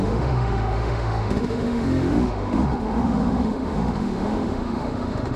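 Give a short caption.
Dirt bike engine running and revving up and down over and over as the bike is ridden and worked over a rough trail.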